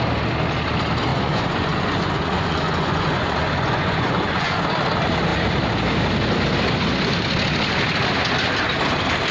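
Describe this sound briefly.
Powertrac 445 DS tractor's diesel engine running steadily under load as it hauls and tips a trailer of soil.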